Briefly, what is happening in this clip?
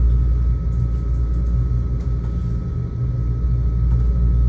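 Steady low mechanical hum with a faint constant high whine above it.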